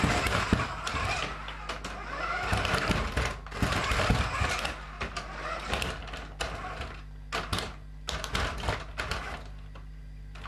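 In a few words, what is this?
RC truck motor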